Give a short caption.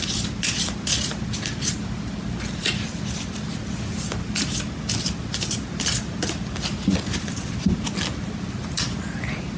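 A tarot deck being shuffled by hand: a long run of faint, soft card clicks.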